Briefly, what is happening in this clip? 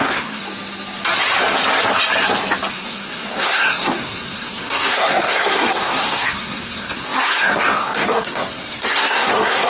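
A steel shovel working coal into the firebox of a steam locomotive: about seven rough scrapes and clatters of coal lumps, with a steady low hum underneath.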